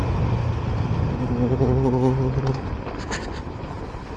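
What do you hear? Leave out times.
Motorcycle engine running while riding, with a steady low hum over road and wind noise.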